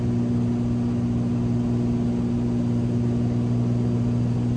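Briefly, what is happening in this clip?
Cessna Turbo 206's turbocharged six-cylinder engine and propeller at takeoff power during the climb just after lift-off, a steady drone heard inside the cabin, unchanging in pitch.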